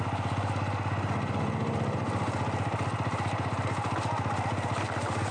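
Single-cylinder engine of a TVS Apache RTR 200 4V motorcycle running at low, steady revs with an even, fast beat.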